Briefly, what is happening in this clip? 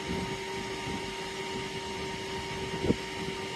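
Electrify America 350 kW DC fast charger humming steadily while delivering about 90 kW: a low and a higher tone held over a soft rushing noise, with a few light knocks.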